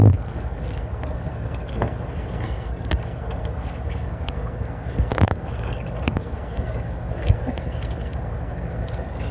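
Steady low hum of an idling boat motor, broken by a few sharp knocks or splashes against the inflatable boat's side, the loudest about five and a half seconds in.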